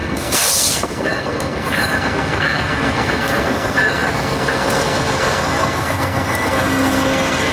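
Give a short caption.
VIA Rail passenger train led by a GE P42DC diesel locomotive passing close by, a steady rumble of engine and wheels with a faint steady metallic squeal from the wheels.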